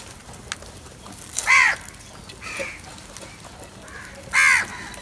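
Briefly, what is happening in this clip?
A flock of house crows cawing: about a dozen harsh caws, singly and in pairs, over the first two-thirds. A brief rush of noise follows later on.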